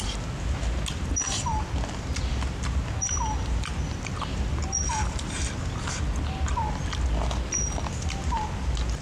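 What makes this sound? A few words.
animal call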